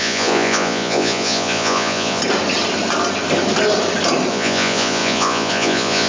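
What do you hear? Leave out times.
Chopped garlic and green chilli sizzling in hot oil in a wok over a gas flame, with a metal ladle stirring and scraping, clinking often against the pan.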